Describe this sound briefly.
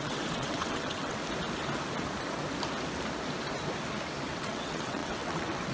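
Steady rushing of a shallow river's flowing water.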